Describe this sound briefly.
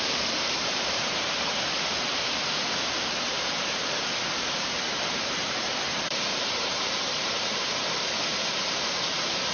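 Mountain stream rushing down small cascades over rock slabs: a steady, even sound of white water.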